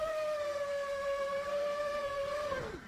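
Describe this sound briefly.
Blade Vortex 250 Pro quadcopter's brushless motors and propellers whining steadily at a hover, recorded close up on the quad's own camera.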